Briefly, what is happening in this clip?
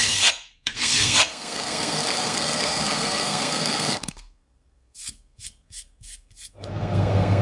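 Hand file scraping on cast-metal slicer parts held in a bench vise, first in continuous filing.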